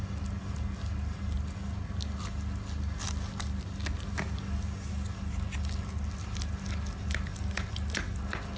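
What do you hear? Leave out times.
Knife cutting through a baked potato-and-béchamel gratin: soft squishing with scattered clicks and scrapes as the blade meets the foil-lined tray, over a steady low hum.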